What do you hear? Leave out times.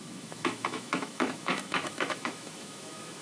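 Hard plastic Littlest Pet Shop toy figures tapped along a hard floor as they are made to walk.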